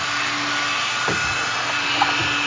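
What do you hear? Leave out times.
Handheld vacuum cleaner running steadily with an even motor whine while it is passed over a workbench, with a few light clicks along the way.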